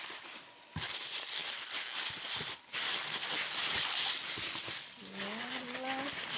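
Plastic film and packing paper crinkling and rustling as they are handled, with two brief pauses.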